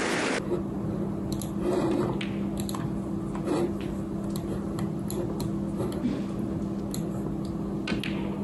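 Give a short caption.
Scattered light clicks, like typing on a computer keyboard, over a steady low hum.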